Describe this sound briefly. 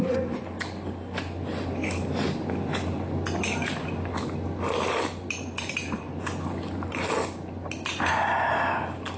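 Close-up eating sounds: a metal spoon clinking against a small ceramic soup bowl and plate, with chewing between the clicks.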